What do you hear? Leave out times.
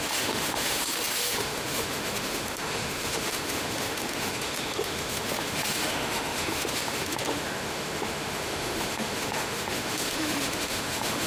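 Flat metal file on the threaded tip of a steel hex bolt: scattered light clicks and scrapes as it is set and worked.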